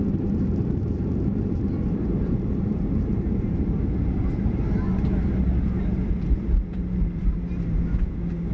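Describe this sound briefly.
Inside the cabin of a Boeing 737-800 rolling along the runway after landing: a steady, loud engine and airframe rumble.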